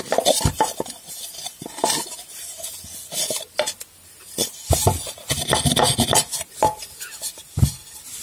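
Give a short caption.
Wooden pestle knocking and rubbing against the inside of a painted wooden mortar as it is handled, giving irregular hollow clacks.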